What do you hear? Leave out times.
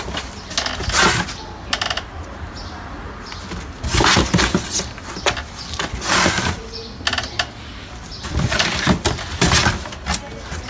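A kitten's claws scrabbling and scratching on a cardboard box and the plastic mesh across its front, in irregular rustling bursts.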